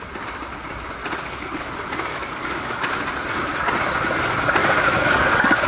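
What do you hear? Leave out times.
Miniature steam train approaching and passing close by, its running noise building to a loud rhythmic clatter as it goes past.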